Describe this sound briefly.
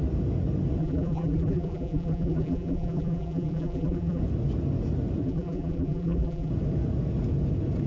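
Boeing 737-800's CFM56 jet engines running at taxi power, heard inside the cabin over the wing as a steady low rumble while the airliner taxis.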